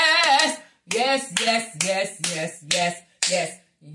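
A woman's voice in short, evenly spaced, pitched chanted syllables, about two a second, without clear words.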